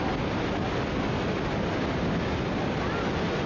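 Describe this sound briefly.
Lower Falls of the Yellowstone River: a loud, steady rush of water plunging over the falls, heard close up from the brink, with some wind on the microphone.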